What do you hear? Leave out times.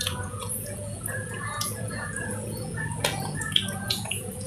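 Spring rolls deep-frying in a wok of hot oil: steady sizzling with many small crackling pops, over a steady low hum.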